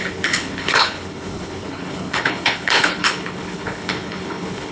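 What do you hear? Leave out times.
Screwdriver backing the top-cover screws out of an Orpat OEI-177 dry iron's plastic housing: irregular small clicks, taps and scrapes of metal on plastic as the screws turn and the parts are handled.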